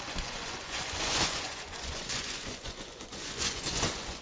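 Plastic wrapping rustling and crinkling as it is pulled and gathered off a new mattress, in a few soft swells.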